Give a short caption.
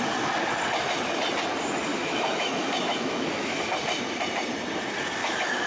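A KAI Bandara YIA Ekspres diesel multiple unit passing on a curve.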